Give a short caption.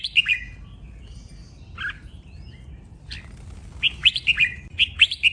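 Red-whiskered bulbul singing: about six short, bright phrases, each a quick run of several notes.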